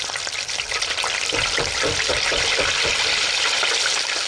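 Floured, buttermilk-marinated rabbit leg frying in a deep fryer's oil at about 160 °C: dense bubbling and crackling sizzle as the freshly lowered piece releases its moisture, growing louder over the first three seconds.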